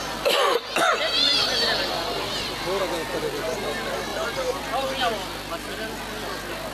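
A man coughing and clearing his throat close to a microphone, in a few sharp bursts about half a second in, over background voices and a steady low electrical hum.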